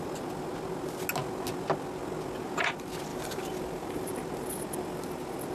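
A few short clicks and knocks in quick succession in the first half, as an electric-scooter charger's circuit board is handled and shifted on the bench, over a steady low hum.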